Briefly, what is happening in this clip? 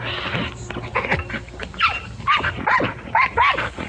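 A dog whining and yipping in many short, rapid high-pitched cries, with a few sharp clicks among them.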